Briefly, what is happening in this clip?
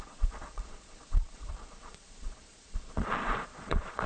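Footsteps of a person walking over rubble and dry undergrowth, heard through a body-worn action camera as irregular dull thumps.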